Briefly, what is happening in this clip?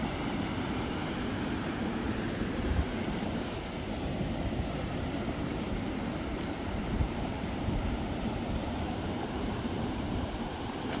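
Steady rushing of river water, with wind buffeting the microphone.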